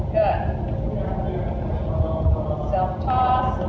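Short spoken calls in a gymnasium: a sharp call about half a second in and a longer one near the end, with a couple of soft low thumps in between.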